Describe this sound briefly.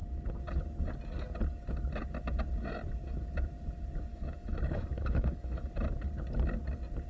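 Wheelchair rolling over paving stones, heard through a camera mounted on the chair: a constant low rumble with frequent rattles and knocks, and a thin steady whine underneath.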